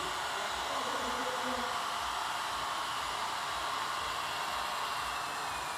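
Steady whirring hiss of a radio-controlled model truck driving on a show layout, with a faint whine that slowly drops in pitch toward the end.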